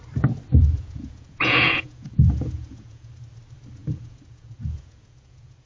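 Barn owl shifting about on the floor of a wooden nest box: a series of dull thumps and scrapes from its feet on the wood and shavings, with one short hissing burst a little under two seconds in.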